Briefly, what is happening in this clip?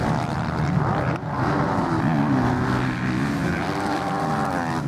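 Several motocross bikes' engines at race pace, revving up and falling back again and again as the throttle opens and closes, often more than one engine at once.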